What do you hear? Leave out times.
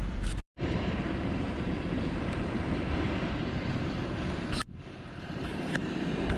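Heavily loaded log truck's diesel engine labouring uphill on a dirt track, a deep steady rumble under load.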